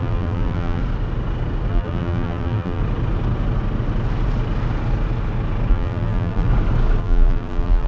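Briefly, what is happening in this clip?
Renault lorry's diesel engine running steadily as the truck creeps across a yard, heard from outside the cab as a constant low drone.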